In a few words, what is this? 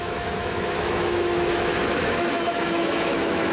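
electric train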